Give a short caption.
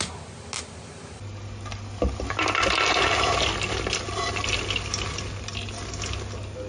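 Popped popcorn tipped from a pan into a bowl.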